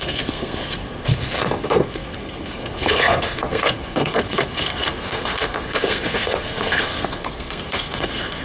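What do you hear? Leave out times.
Stickers peeled from their backing sheet and pressed onto planner pages: a run of irregular paper rustles, crinkles and small sharp clicks.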